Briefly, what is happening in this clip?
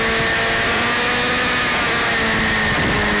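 Suzuki GSX-R1000 inline-four sport-bike engine under way, very loud and harsh. Its pitch holds steady, climbs as the bike accelerates, holds, dips and climbs again.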